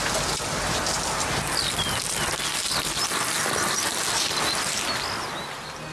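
Outdoor background hiss with a few short bird chirps around the middle and scattered light clicks.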